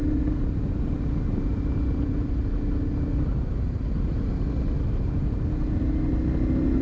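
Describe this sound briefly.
KTM motorcycle engine running at a steady cruise under a heavy low rumble.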